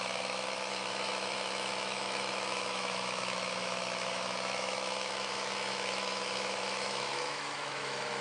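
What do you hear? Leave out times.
Engine of heavy pipeline construction machinery running steadily at constant speed.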